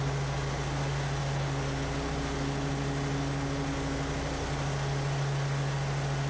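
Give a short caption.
Toro Z-Master 4000 zero-turn mower running loud and steady while cutting grass, its engine holding a constant drone with small dips in pitch now and then.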